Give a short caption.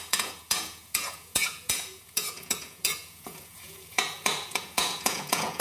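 A metal spatula scraping and stirring a mashed-potato mixture against a black kadhai, stroke after stroke, over a light sizzle of frying.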